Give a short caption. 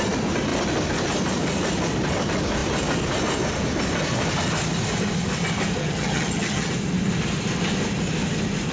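Long freight train of covered hopper cars rolling past, its steel wheels running over the rails in a steady, loud rumble.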